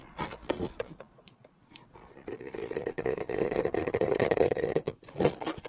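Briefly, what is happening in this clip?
Carving knife scraping lines into a red seal stone.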